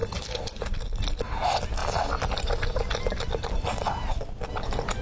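Close-miked chewing and slurping of spicy noodles and tofu skin, a dense run of wet mouth clicks and smacks.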